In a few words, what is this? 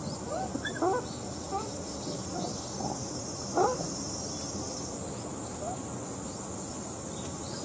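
animal calls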